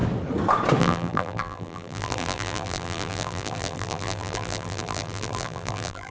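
A bowling ball strikes the pins with a clattering crash, then the pinsetter machinery in the pit runs: a steady low hum with fast, even rattling that cuts off suddenly about five and a half seconds in.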